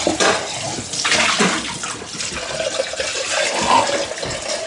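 Water running from a kitchen tap into a sink, with a few faint knocks.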